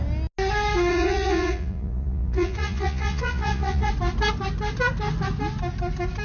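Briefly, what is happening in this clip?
Basuri multi-tone 'telolet' bus horn fitted to a car, playing a tune in quick stepped notes.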